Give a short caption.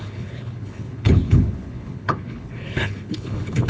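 Scattered metal clinks and taps as a bolt, washer and nut are handled and fitted by hand at a pickup's rear leaf-spring hanger, over a low steady hum.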